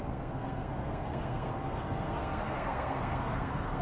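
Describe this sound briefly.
Inside a Volvo 8900 bus (B8RLE chassis) cruising at motorway speed: the steady drone of its eight-litre six-cylinder diesel engine mixed with tyre and road noise.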